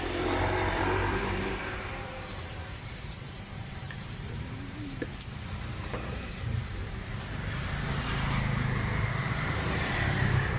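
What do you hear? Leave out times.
Sliced onions and oil sizzling on a hot steel flat-top griddle and being turned with a metal spatula: a steady high hiss with scattered crackles.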